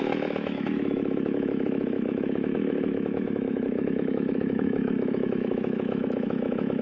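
Vintage Pioneer P51 two-stroke chainsaw coming off the throttle after a cut. It settles about half a second in into a steady, rapidly pulsing idle.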